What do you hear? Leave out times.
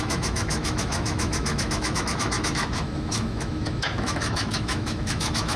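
10 mm socket ratchet wrench clicking rapidly and evenly as it tightens the fender's mounting bolts.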